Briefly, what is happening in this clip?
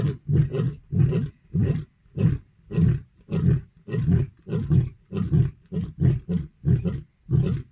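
Male lion roaring: several long, deep roars that fall in pitch.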